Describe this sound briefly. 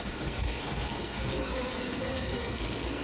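Seasoned chicken thighs frying skin side down in hot oil in a pot: a steady sizzle.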